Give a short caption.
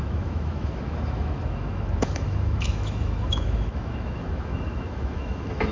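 Tennis ball hit back and forth in a rally on a hard court.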